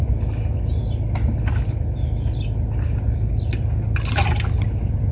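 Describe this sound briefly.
Water trickling and dripping with small splashes and light clicks, over a steady low hum.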